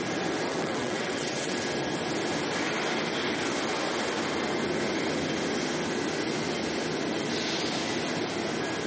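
Steady loud machinery noise of a steel pipe induction heat-treatment line running, a continuous even roar with faint high steady tones over it.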